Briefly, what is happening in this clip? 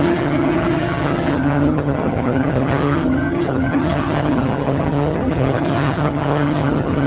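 Drift car engine revving hard, its pitch climbing and dropping over and over as the throttle is worked, with tyres squealing.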